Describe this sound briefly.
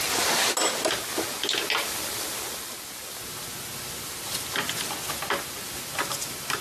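Scattered light clicks and taps of hand tools on metal as a loosened glow plug is worked out of its bore in a diesel cylinder head.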